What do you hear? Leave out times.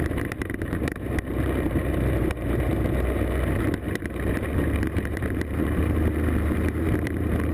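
Classic motor scooter's engine running steadily as it rides along a gravel road, over a heavy low rumble.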